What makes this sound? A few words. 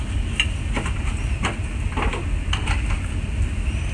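clicks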